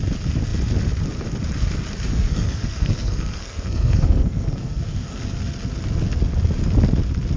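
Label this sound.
wind noise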